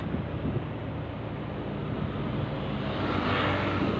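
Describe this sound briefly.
Motorcycle engine running while the bike picks up speed slowly at low road speed.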